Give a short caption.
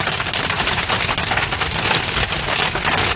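Hail and heavy rain drumming on a car's roof and windshield, heard from inside the cabin of the moving car: a dense, steady clatter of countless impacts over the low rumble of the car on a wet road.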